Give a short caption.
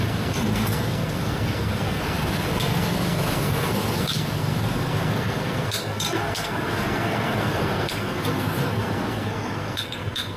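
Cups, utensils and glassware clinking and knocking as drinks are made behind a café counter.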